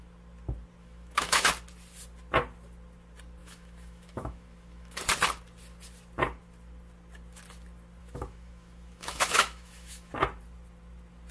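A deck of tarot cards being shuffled by hand: short loud bursts of cards riffling and slapping together, coming roughly in pairs every few seconds, with quieter taps between.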